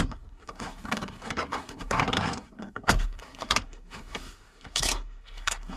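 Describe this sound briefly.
Plastic centre dash surround trim of a Smart Fortwo 451 being pulled off.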